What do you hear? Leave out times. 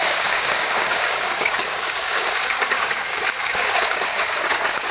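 A tightly packed shoal of hybrid magur catfish thrashing at the pond surface in a feeding frenzy, a steady churning and splashing of water with many small slaps and drips.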